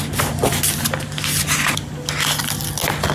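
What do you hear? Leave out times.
Stationery handling on a desk: stickers being peeled off their backing and paper crinkling, with scattered sharp clicks and taps.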